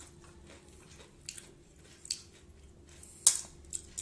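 A crisp, hollow fried phuchka (pani puri) shell being cracked open with the thumbs: a few faint crackles, then a sharp crack about three and a half seconds in and a smaller one near the end.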